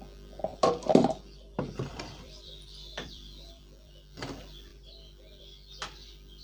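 A few scattered knocks and clicks of handling, loudest about half a second in, as an analog multimeter in a wooden box is set down and its range selector knob is turned. A faint steady hum runs underneath.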